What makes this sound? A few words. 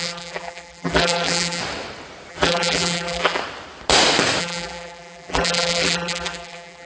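fireworks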